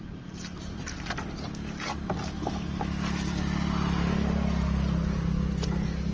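A motor vehicle's engine passing close by, a steady low hum that swells to its loudest about four and a half seconds in and then eases, with a few scattered sharp clicks and knocks over it.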